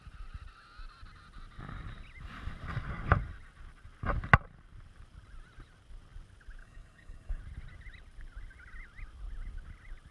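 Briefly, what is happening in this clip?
Emperor penguin colony calling: many wavering, warbling calls overlapping, over a low rumble of wind on the microphone.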